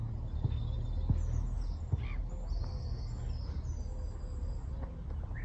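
Open-air ambience: a steady low rumble with small birds chirping now and then, and a few faint clicks.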